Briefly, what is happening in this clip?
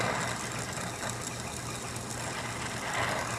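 Brazing torch flame hissing steadily at a copper refrigerant-line joint on an air-conditioner condensing unit's service valve, louder in stretches as the flame is worked on the joint, with a steady low hum underneath.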